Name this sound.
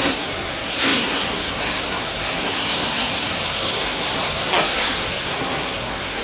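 steam locomotive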